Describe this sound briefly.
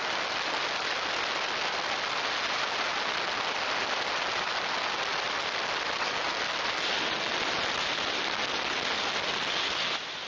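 Steady wind rush over the camera microphone on a motorcycle at freeway speed, a hiss like heavy rain.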